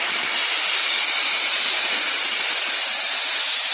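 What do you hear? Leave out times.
LNER A4 class steam locomotive venting steam from its open cylinder drain cocks.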